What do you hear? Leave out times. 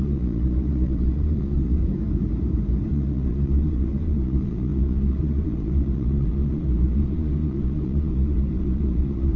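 Cabin noise of a Boeing 737-800 taxiing, heard over the wing: its CFM56-7B jet engines at low taxi power make a steady low rumble with a faint thin whine above it.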